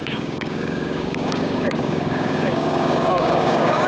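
Golf cart engine running steadily and growing louder as the cart approaches, with five sharp ticks scattered through it.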